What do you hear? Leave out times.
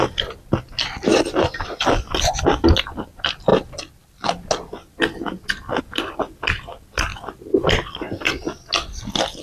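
Close-miked chewing of a mouthful of fresh lettuce leaf and rice: wet, crunchy crackles in quick, irregular succession.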